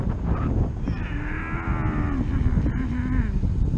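Wind buffeting the camera microphone while riding downhill, a steady low rumble. About a second in, a drawn-out low-pitched tone joins it for roughly two seconds, sliding slightly down and then holding, from an unclear source.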